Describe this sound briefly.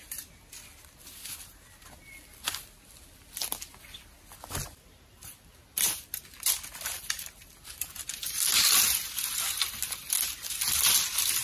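Footsteps and rustling through leafy woodland undergrowth, with twigs snapping, while a thin dry sapling pole is gathered.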